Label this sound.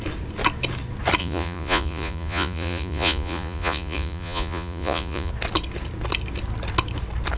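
chewing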